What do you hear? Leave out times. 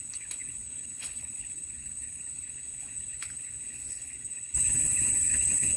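Insects shrilling in a steady, high, continuous chorus with faint scattered ticks.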